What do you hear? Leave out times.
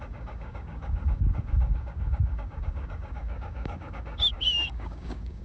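A dog panting hard close to the microphone, steady quick breaths throughout, with uneven low rumbles on the microphone.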